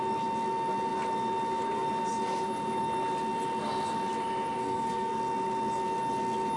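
Steady drone inside the cabin of a parked MD-88 airliner, with a constant high-pitched whine over a lower hum.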